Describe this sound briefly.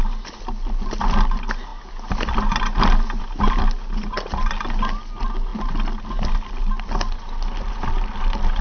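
Footsteps on a loose, stony trail, a dense run of irregular crunches and knocks, over a steady low rumble on the microphone.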